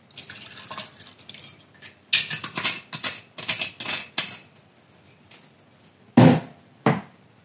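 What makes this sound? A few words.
kitchen handling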